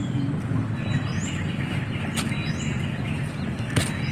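Short rising bird chirps repeating about once a second over a steady outdoor background hiss, with a sharp click about four seconds in.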